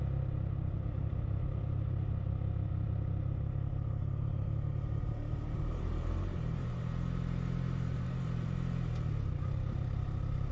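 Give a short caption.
A vehicle engine running steadily on the road.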